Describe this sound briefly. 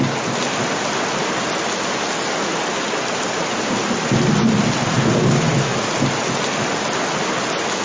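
Steady heavy rain falling.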